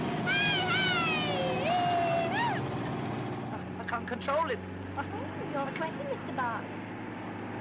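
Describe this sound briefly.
Car engine running hard at a steady speed.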